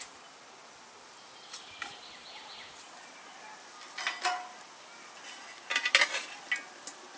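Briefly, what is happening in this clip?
Dishes and cutlery clinking and knocking as they are handled in cooking, in scattered irregular strikes, some ringing briefly.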